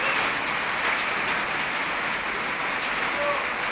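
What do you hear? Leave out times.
Steady rain falling on concrete and nearby surfaces, an even hiss with no change in strength.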